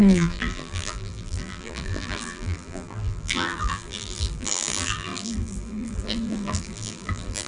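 Wet slurping and chewing of spaghetti eaten with chopsticks, with many small clicks and two louder slurps about three and a half and five seconds in. A short falling hummed voice sound opens it.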